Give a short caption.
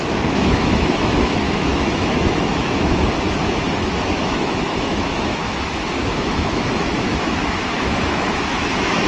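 Pacific Ocean surf breaking and washing up a flat sand beach: a steady, continuous rush of waves that swells and eases only slightly.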